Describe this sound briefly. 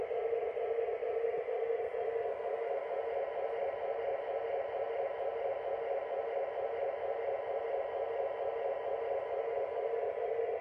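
The MTH O-scale FP45 model diesel locomotive's onboard sound system plays a steady diesel engine rumble through its small speaker.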